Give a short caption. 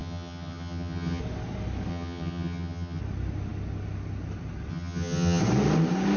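Pickup truck engine running with its exhaust downpipe freshly re-clamped with a new 10-inch clamp, so the exhaust no longer leaks; steady and rattly at the exhaust tip.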